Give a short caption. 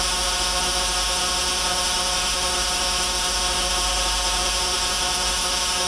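Steady electrical hum, a buzz of many evenly spaced tones with a high hiss over it, unchanging throughout.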